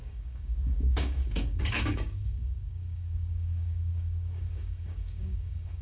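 A sharp knock about half a second in, then a short clatter of several knocks around one and a half seconds in, over a steady low rumble.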